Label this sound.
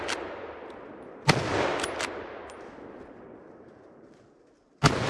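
rifle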